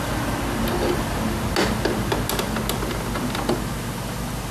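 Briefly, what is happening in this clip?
Record surface noise from an old postcard record: a steady faint hiss with scattered sharp clicks and pops as the stylus runs in the groove.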